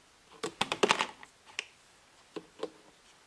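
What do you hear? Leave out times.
Light plastic clicks and clatter as a plastic funnel and an empty plastic oil bottle are handled: a quick run of clicks.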